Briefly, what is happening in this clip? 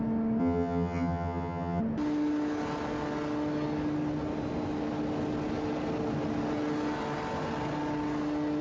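Heavy hydraulic forging press and manipulator at work on a hot steel billet: a steady machine whine that shifts pitch.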